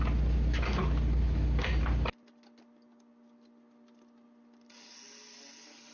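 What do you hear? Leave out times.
Handheld electric dual-action polisher with a foam pad running against a car's cowl panel, a motor whine.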